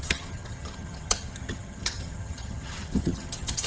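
Foil trading-card pack being handled and torn open by hand: a few faint, sharp crackles about a second apart, then a quicker run of crinkling near the end.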